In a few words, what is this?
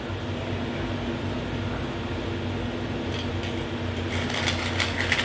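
pepper mill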